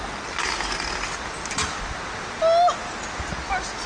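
Two sharp clacks of a stunt scooter's aluminium deck and wheels hitting the pavement about a second apart, followed near the end by a brief high-pitched call.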